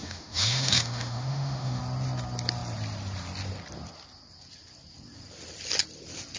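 Footsteps through grass and dry weeds, with one long low call or hum of about three seconds starting half a second in. A sharp rustle comes near the end.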